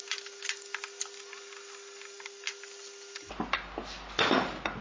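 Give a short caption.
Cast metal parts of a Woodfast lathe tailstock being handled and fitted together on a wooden bench: scattered small metal clicks and taps over a faint steady hum.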